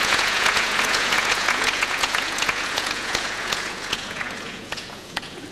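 Audience applause, dense at first, then fading and thinning to a few scattered claps near the end.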